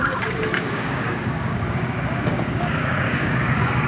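Steady rumble of motor vehicle noise, with faint voices in the background.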